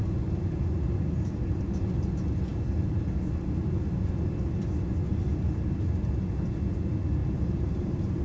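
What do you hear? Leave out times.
Boeing 787-9 cabin noise on short final: a steady, loud low rumble of airflow and engines, with the landing gear and flaps extended.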